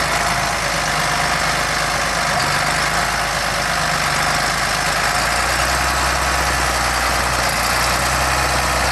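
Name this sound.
tractor engine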